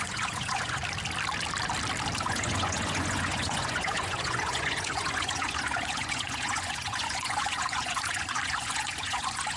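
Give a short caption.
Small babbling brook, a steady trickling and splashing of shallow running water.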